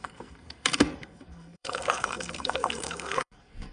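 A sharp click about a second in, then a Keurig single-serve coffee maker brewing, a stream of coffee pouring steadily into a mug. The sound breaks off abruptly twice.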